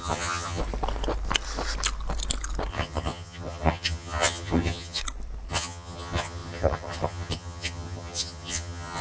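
Close-miked eating: a person biting and chewing food, with many sharp, wet mouth clicks throughout. A steady low hum runs underneath.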